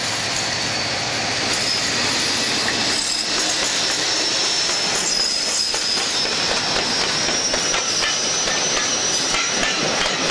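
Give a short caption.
Diesel locomotive under power hauling a passenger train past, its engine running with a high whistle that wavers in pitch.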